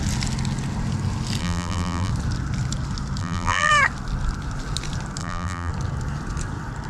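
A cat gives one short meow, rising and then falling in pitch, about three and a half seconds in. A steady low hum and faint rustling clicks run underneath.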